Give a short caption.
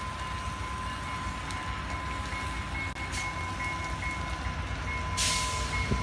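AMT commuter train passing close by, led by an F40PH diesel locomotive pulling bilevel coaches.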